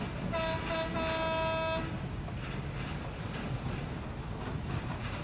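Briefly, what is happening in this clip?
Steady low rumble of tugboat engines pushing a container ship in to the berth.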